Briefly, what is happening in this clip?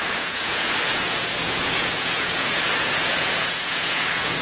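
Steady machinery noise from a bag-packing line, an even hiss with a faint low hum.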